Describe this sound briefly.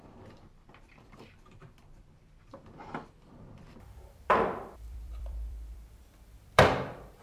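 Wooden knocks and clacks from a handmade wooden model dump truck being handled: its tipper body is raised and set back down onto the wooden chassis.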